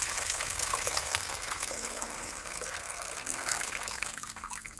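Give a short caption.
Dilute sulfuric acid electrolyte pouring from the open cell ports of a tipped car battery and splashing into a plastic bowl.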